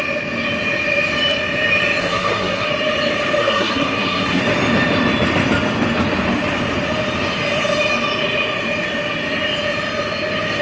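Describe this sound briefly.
Double-stack intermodal freight cars rolling past: a steady rumble of steel wheels on rail, with a steady ringing tone held above it.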